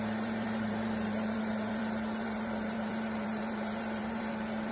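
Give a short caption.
BSP-350 air classifier mill running steadily while grinding soft stone into powder.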